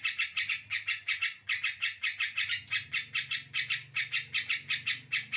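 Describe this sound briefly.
Caged yellow-vented bulbul singing in long runs of rapid, repeated chattering notes.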